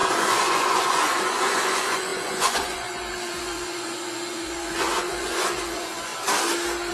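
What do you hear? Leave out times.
Wet-dry vacuum running with its hose down a blocked toilet, sucking out water and waste.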